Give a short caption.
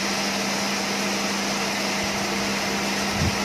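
Steady electric fan running: a constant low hum over an even hiss.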